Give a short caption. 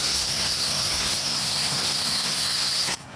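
Water jet spraying with a loud hiss in two runs.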